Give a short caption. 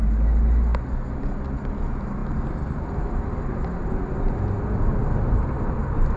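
A car's engine and tyre road noise heard from inside the cabin while driving.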